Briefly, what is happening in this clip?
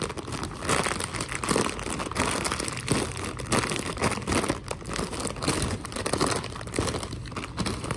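Crinkling of metallised plastic Lay's potato-chip packets being handled and turned over in the hands: dense, irregular crackling with a few brief pauses.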